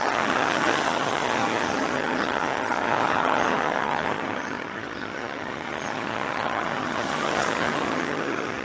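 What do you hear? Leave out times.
Traffic on a town street.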